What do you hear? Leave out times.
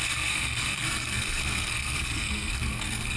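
V8 Supercar race car engine running hard at racing speed, mixed with heavy wind rushing over an externally mounted action camera.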